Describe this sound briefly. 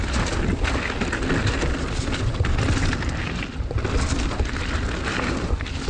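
Mountain bike descending a wet, stony singletrack: tyres rolling over gravel with the bike rattling over many small bumps, and a low wind rumble buffeting the chest-mounted camera's microphone.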